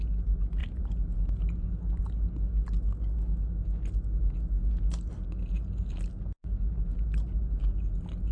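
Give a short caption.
Close-miked chewing of tender stewed beef in coconut sauce.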